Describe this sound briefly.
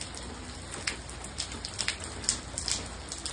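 Rain falling steadily, with large raindrops striking a wet surface as many irregular, sharp taps over a continuous hiss.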